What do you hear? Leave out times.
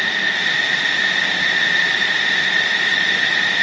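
F-16 Fighting Falcon jet engine running on the ground: a steady high-pitched whine over a rushing hiss.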